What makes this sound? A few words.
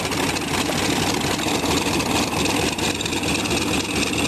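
aircraft engine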